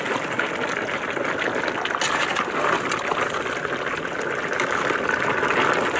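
Pot of pork stew bubbling as it simmers over a flame: a steady bubbling hiss with many small pops.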